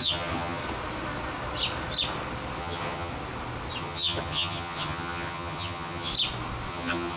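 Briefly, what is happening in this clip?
Outdoor summer ambience.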